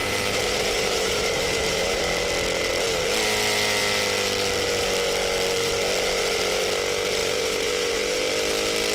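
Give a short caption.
Sportbike engine running at a steady cruise, loud, its pitch drifting slowly up and down.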